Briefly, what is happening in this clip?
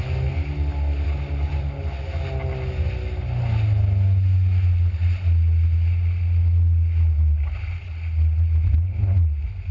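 Jet ski engine running at speed, its pitch rising and falling several times as the throttle changes, over a heavy low rumble.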